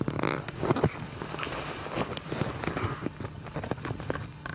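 Footsteps crunching through deep snow, irregular crunches and scrapes about every half second over a low steady rumble.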